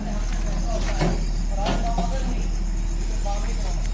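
Indistinct voices of people talking at a distance over a steady low hum, with a couple of light knocks about a second in.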